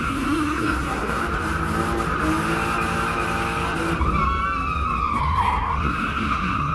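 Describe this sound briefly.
Car drifting, its tyres squealing almost without a break while the engine's revs climb and drop again and again. Heard from inside the cabin.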